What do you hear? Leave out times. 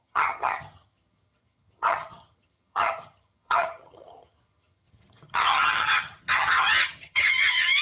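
A small dog yapping several times in short sharp calls.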